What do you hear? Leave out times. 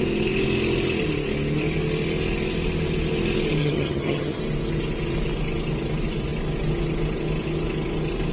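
Kulong-kulong motorcycle-sidecar engine running under load as it tows the car, heard from inside the towed car's cabin over road noise.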